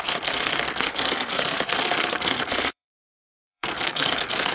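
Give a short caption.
Scattered quiet clicks and rustling.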